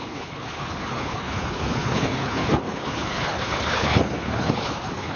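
Steady rumble of distant motor traffic and engines, with a couple of brief sharp knocks about two and a half and four seconds in.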